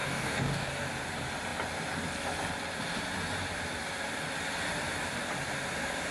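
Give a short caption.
Diesel engine of a large Hitachi hydraulic excavator running steadily under load as it digs.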